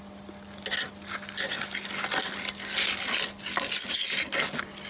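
A filleting knife cutting through a gurnard and scraping along its backbone on a cutting board: a run of short rasping strokes, starting about a second in and loudest toward the end.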